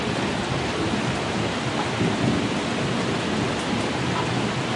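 Heavy rain pouring steadily in a thunderstorm, an even hiss of rain on the ground and surfaces.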